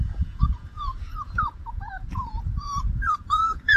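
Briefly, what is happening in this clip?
Young puppies whining and yipping as they play-fight.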